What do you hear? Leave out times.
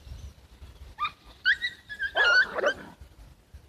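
A dog whining and yelping.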